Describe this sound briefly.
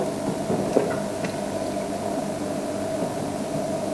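African elephant feeding, its trunk tearing and pulling at dry grass: scattered snaps and rustles over a steady low hum.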